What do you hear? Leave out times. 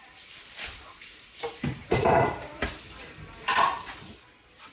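Dishes and kitchenware clattering as they are handled at the counter: a few separate knocks and rattles.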